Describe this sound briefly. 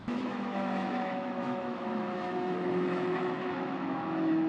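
Race car engines at full throttle. First, GT3 cars approach down a straight.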